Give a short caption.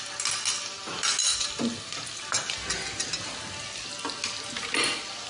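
Finely chopped onion sizzling as it goes into hot oil and cumin in a pressure cooker.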